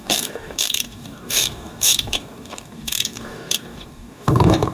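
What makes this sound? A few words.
ratchet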